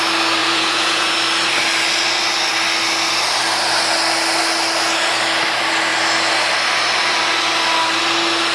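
Festool plunge router running steadily at full speed in a router-sled board mill, surfacing a wood slab, with its dust extractor drawing air through the hose. The sound starts abruptly just after the beginning and cuts off suddenly near the end.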